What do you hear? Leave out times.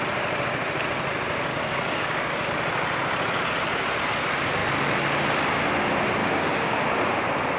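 City street traffic noise.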